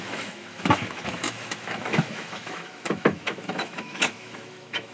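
Irregular knocks and clicks of footsteps along a passage, then a hand working the latch of an old wooden door that is locked and will not open.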